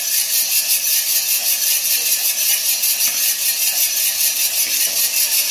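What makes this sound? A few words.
coffee roaster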